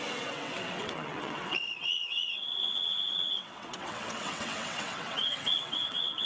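A pea whistle blown in two long, trilling blasts, one about one and a half seconds in and another near the end, over steady road noise from passing traffic.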